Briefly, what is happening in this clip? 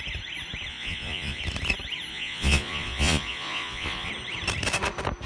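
Non-woven bag punching machine running: a high whine that rises and falls over and over.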